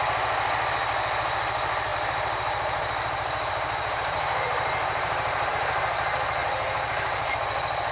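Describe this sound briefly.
Sawmill band saw ripping lengthwise through a wide wooden slab: a loud, steady machine noise with a thin high whine over a fast, even low hum.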